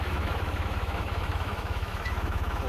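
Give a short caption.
Wind buffeting a phone microphone in open country.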